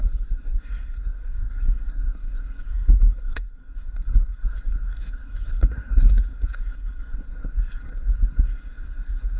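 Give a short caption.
Mountain bike riding fast down a bumpy dirt trail, heard from a bike-mounted or rider-worn camera.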